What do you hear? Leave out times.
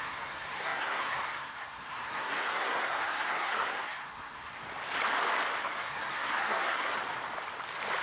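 Small waves gently breaking on a sandy beach, recorded close up.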